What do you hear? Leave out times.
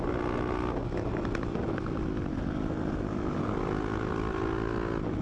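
Supermoto motorcycle engine running under way, recorded onboard, its note rising and falling gently with the throttle, over steady wind rush.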